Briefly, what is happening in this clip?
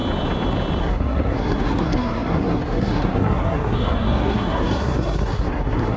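Motorcycle ride at speed: steady wind buffeting the microphone over engine and road noise. A high, steady tone sounds briefly several times.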